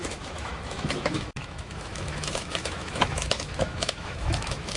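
Scattered light clicks and knocks of food preparation: a stainless steel bowl handled and raw pork ears moved about in it. The sound breaks off briefly about one and a half seconds in.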